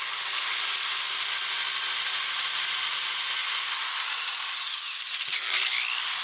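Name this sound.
electric drill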